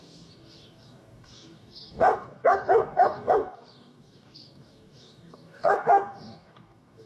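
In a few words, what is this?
dog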